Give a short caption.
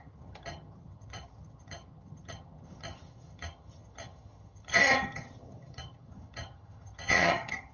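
Three pulls on the starter rope of a 1963 Evinrude Sportwin 10 hp outboard, a rough rasp each time.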